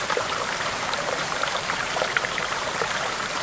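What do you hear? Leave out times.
Small stream babbling over rocks: a steady rush of flowing water dotted with many small splashes and droplet ticks.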